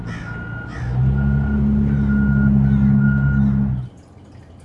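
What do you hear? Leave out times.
Outdoor ambience: birds calling over a steady high-pitched tone, with scattered clicks.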